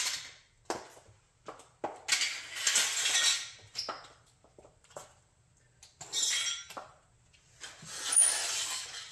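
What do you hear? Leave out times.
Model Chrysler 300B car being crushed under high heels: its metal and plastic parts crunch, crack and clink in irregular bursts. Sharp single snaps and clacks of the heels on the concrete floor come in among them.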